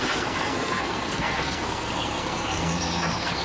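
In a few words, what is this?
garbage truck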